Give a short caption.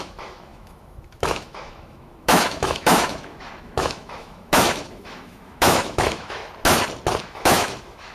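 Handgun shots.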